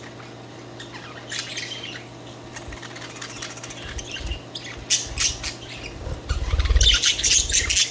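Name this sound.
budgie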